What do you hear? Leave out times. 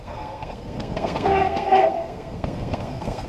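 Mountain bike rattling down a wet, muddy forest trail.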